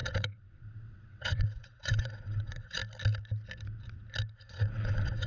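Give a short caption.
Irregular rattling clicks and knocks from a cod jigger and its hook knocking against an underwater camera mounted on it as the line is jigged, over a steady low hum.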